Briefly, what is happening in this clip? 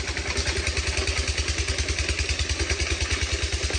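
Engine of a stone-grinding machine running steadily, a fast even low thrum.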